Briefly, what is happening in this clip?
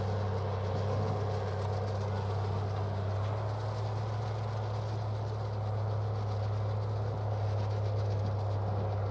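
Tractor engine running steadily under load with a low drone, pulling a Pöttinger self-loading forage wagon that is picking up a grass swath. The sound fades slightly as the outfit moves away.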